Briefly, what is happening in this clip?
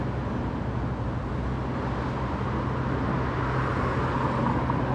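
City street traffic: cars passing over a steady low engine hum.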